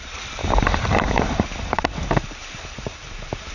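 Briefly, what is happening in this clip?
Shallow sea surge churning over rock, heard with the camera in the water: a steady low rumble.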